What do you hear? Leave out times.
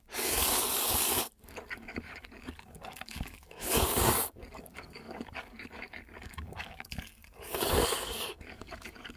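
Close-miked eating of instant ramyeon noodles with sausage.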